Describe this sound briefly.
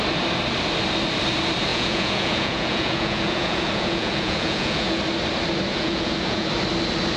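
Boeing 747-400 freighter's four General Electric CF6-80C2 turbofans at takeoff power, loud, steady jet noise with a constant hum and a high whine, as the jumbo jet takes its takeoff roll, lifts off and climbs out.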